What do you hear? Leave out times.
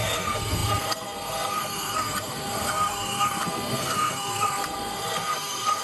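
CNC milling machine's end mill cutting a pocket into a block of ebony wood. A steady spindle whine runs under a cutting noise that rises and falls in an even, repeating rhythm.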